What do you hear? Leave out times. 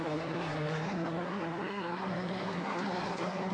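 A field of four-cylinder mini stock race cars running on a short oval track, several engines heard at once. Their pitch rises and falls continually as the cars accelerate and ease off through the turns.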